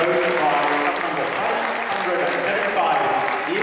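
Audience applauding steadily, with a man's voice talking over it through the hall's loudspeakers.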